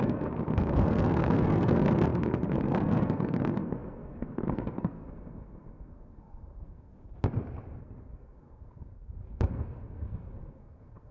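Aerial fireworks display: a dense barrage of rapid shell bursts for about four seconds, then dying away to a rumble, with two single loud bangs later on.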